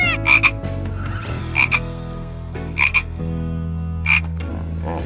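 Dolphin giving short, sharp squeaky chirps, four of them about a second apart, each a quick double pulse. Near the end a lower wavering sound takes over.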